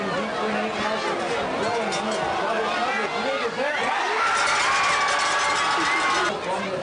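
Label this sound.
crowd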